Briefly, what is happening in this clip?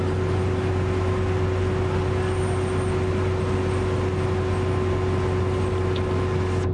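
A 1998 New Flyer D40LF transit bus under way, heard from inside, with its Cummins ISC diesel and Allison automatic transmission giving a steady low drone and faint whining tones.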